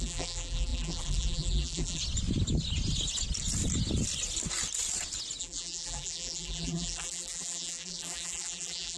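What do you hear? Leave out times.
Small birds chirping over a steady high hiss, broken by bursts of low rustling and a few sharp knocks.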